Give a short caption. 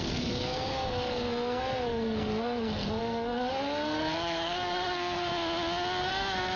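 Onboard sound of a Pro Dwarf race car's motorcycle engine running hard around a dirt oval. Its pitch climbs on the straights and drops off into each turn, three dips in all.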